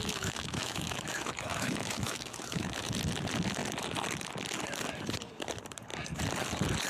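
Dense crackling and rustling close to the microphone throughout, with a few brief bits of voice.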